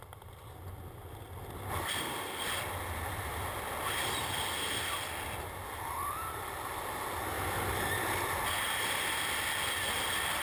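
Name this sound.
wind noise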